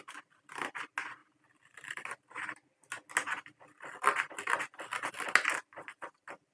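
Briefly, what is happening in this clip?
Scissors cutting through laminated glossy photo-paper flashcards: runs of crisp snips and plastic rustles, broken by short pauses while the sheet is turned.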